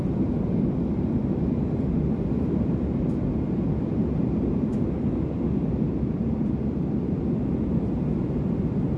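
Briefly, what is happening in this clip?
Steady roar of an airliner's jet engines and rushing air, heard inside the passenger cabin in flight.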